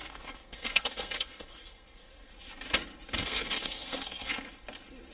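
Paper rustling and crinkling in irregular crackles as a large folded paper sheet is unfolded and handled.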